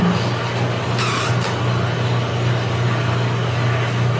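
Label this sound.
parrot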